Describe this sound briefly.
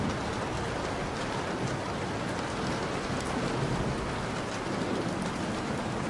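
Steady rain, with two low rolls of thunder.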